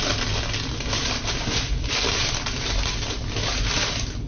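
Small plastic bags of diamond-painting drills crinkling and rustling as they are handled and sorted through, dying down near the end.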